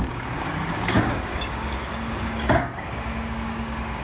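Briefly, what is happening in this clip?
Mack LEU garbage truck's diesel engine throttled up to a steady high idle while the McNeilus rear loader's hydraulic packer cycles, with repeated bangs and knocks of a cart and bins being tipped into the hopper.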